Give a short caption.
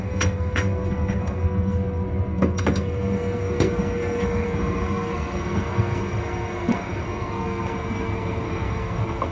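Class 385 electric multiple unit's traction motors whining inside the carriage: a steady whine that sinks slowly in pitch over the low rumble of the running train.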